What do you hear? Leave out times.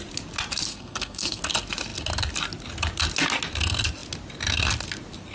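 Snap-off utility knife blade cutting and scraping a dry bar of soap: runs of quick, crisp strokes with crunchy shavings, broken by brief pauses.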